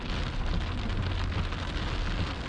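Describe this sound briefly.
Heavy rain on a car's windshield and roof, heard inside the cabin while driving: a steady hiss with a deep, uneven rumble underneath.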